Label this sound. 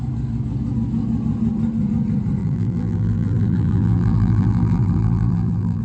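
truck exhaust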